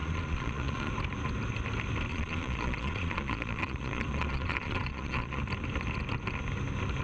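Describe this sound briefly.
Bandolero race car's single-cylinder Briggs & Stratton engine running steadily under load, heard from on board the car, with tyre and wind noise.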